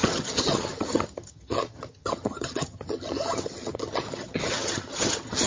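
Irregular rustling and light clicks as items are handled and slipped into the pockets of a handbag, with the lining brushing against the hand.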